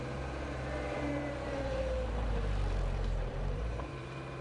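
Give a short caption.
Bobcat 863 skid steer's turbocharged diesel engine running steadily as the machine drives and turns, with a whine over it that wavers in pitch.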